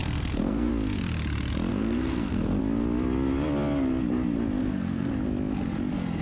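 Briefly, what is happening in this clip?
Yamaha YZ250FX dirt bike's single-cylinder four-stroke engine being ridden, its pitch rising and falling again and again with the throttle.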